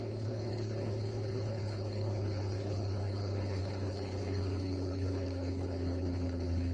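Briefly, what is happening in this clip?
Steyr 8130 Turbo tractor's six-cylinder turbo diesel running under load while driving, towing a 12,000-litre water tanker, heard close to its upright exhaust stack. The engine note drops and climbs again several times as the revs change.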